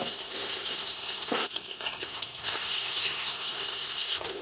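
Spiced boiled eggs sizzling in hot mustard oil in a wok as they fry. The steady hiss starts suddenly as they go in, with a single knock about one and a half seconds in.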